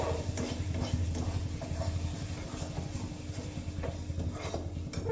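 Metal spatula stirring and scraping a thick masala paste frying in an aluminium kadhai, with a low sizzle and scattered scrapes and clinks against the pan.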